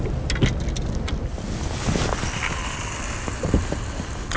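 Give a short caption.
Scattered light knocks and clicks of gear being handled in a small boat, over a steady low background of open-air noise.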